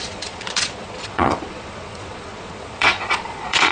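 Small metal hardware and a perforated circuit board fitted with connector blocks being handled on a workbench: five or so separate clinks and clatters, the loudest near the end.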